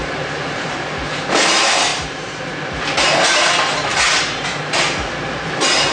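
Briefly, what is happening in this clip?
Kitchen drawer and utensils being handled: about five short clattering, scraping noises over a steady background hiss.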